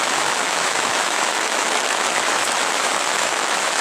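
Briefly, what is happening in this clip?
Steady, heavy rain hissing, with no break.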